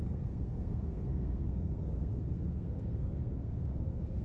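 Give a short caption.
Airbus A330 jet engines at takeoff thrust, heard inside the cabin over the wing during the takeoff and initial climb: a loud, steady roar with a deep rumble underneath.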